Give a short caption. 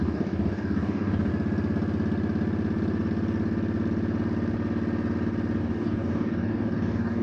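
Vehicle engine running while riding down a street.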